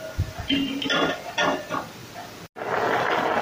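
A few faint clicks of a steel ladle against a stainless steel pot of soaked fenugreek seeds in water. Just under two and a half seconds in, the sound cuts to a steady faint bubbling of the water boiling in the pot.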